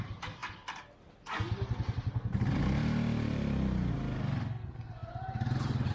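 A motorcycle engine running close by with a fast, uneven putter. It revs up and back down about a second and a half after it starts, eases off, then picks up again near the end.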